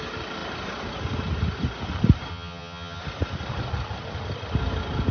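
A vehicle engine idling steadily, with a few short knocks, one about two seconds in and several more near the end.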